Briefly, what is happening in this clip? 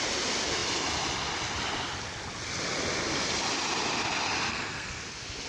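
Small waves breaking and washing up a gravelly beach.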